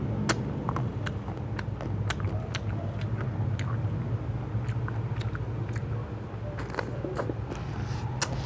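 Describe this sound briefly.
Biting and chewing an Aice Crispy Choco ice cream bar.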